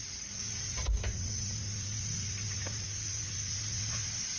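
Compressed air hissing steadily as it pressurizes a Lycoming O-320 cylinder, holding the valve shut on its seat. A single thump about a second in.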